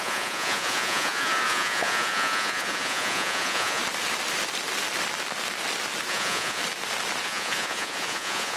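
Heavy rain pouring steadily and splashing on puddled ground.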